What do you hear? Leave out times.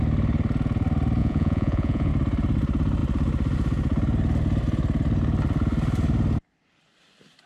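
Single-cylinder four-stroke KTM EXC enduro dirt bike engine running steadily along a trail, heard from the rider's helmet camera with wind on the microphone.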